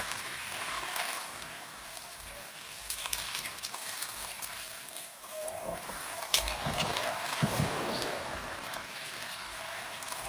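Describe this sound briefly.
River water running and splashing steadily, with a few short knocks scattered through it.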